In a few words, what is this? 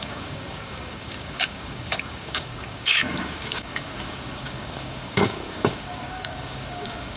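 food preparation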